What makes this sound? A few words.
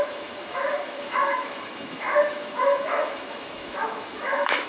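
animal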